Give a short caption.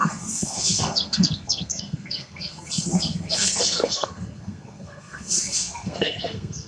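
Small birds chirping: many short, high chirps, scattered and overlapping, fairly faint.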